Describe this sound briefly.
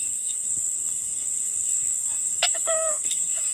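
Steady high-pitched insect chorus.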